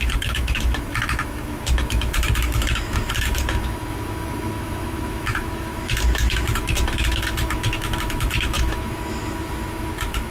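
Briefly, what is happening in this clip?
Typing on a BM43 40% mechanical keyboard fitted with Ms Piggy switches: quick runs of keystrokes broken by short pauses.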